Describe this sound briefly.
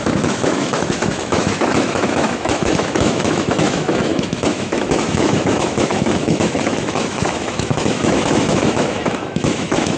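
Fireworks going off without pause: a dense run of rapid crackles and pops over the continuous hiss of ground spark fountains.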